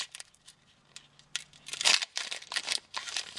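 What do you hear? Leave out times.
Foil Pokémon booster pack being torn open and crinkled between the fingers: irregular crackles.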